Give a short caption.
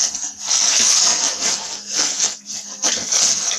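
Plastic packaging wrap rustling and crinkling in irregular bursts as it is pulled and bunched off a boxed fiber laser machine.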